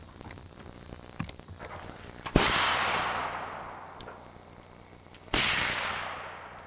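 Two black-powder muzzleloading rifle shots about three seconds apart, each a sharp crack followed by a long, slowly fading echo.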